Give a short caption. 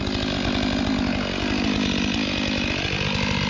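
Chainsaw running at high revs, cutting through dead, dry oak.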